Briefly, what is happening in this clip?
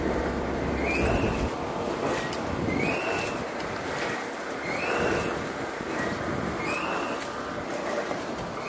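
Site concrete mixer running.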